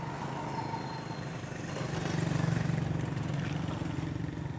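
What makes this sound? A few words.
motor vehicle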